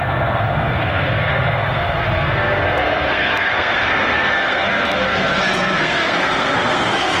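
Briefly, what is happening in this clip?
Airbus A320-214's two CFM56-5B turbofan engines at takeoff thrust as the airliner lifts off and climbs past.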